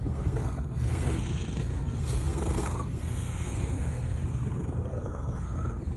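Orange tabby cat purring close to the microphone, a steady low rumble.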